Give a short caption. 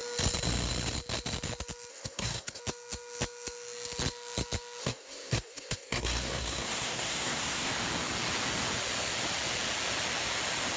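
Tesla coil spark gap arcing continuously inside a PVC pipe with air blown across it, a loud steady hiss.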